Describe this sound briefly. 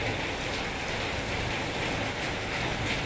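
Heavy rain pouring down steadily, a constant even hiss.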